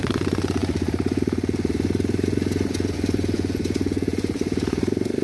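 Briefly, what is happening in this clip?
Motorcycle engine running steadily, its note holding at a fairly even pitch with small changes.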